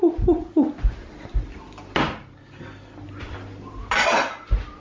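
Kitchen clatter of pots and utensils: a single sharp clink about two seconds in and a short rattling clatter around four seconds, with a woman's quick "woo, woo" at the heat of a just-boiled artichoke at the very start.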